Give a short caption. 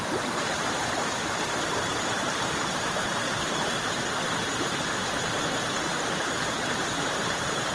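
A shallow stream flowing steadily over stones, running without a break.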